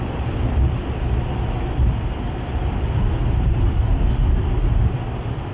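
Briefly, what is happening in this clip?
Hyundai Rotem metro train running, heard from inside the passenger car as a steady low rumble.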